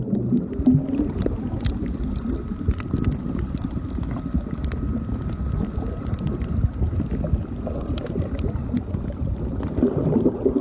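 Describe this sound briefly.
Underwater sound picked up by a camera below the surface while snorkeling.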